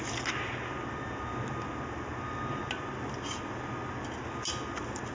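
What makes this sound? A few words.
clicks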